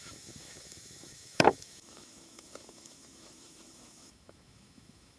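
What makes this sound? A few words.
kitchen utensils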